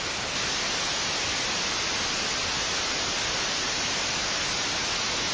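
Loud, even static hiss like white noise, starting abruptly and cutting off suddenly near the end.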